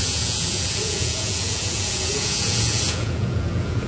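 Steady hiss of compressed air over a low hum, cutting off suddenly about three seconds in.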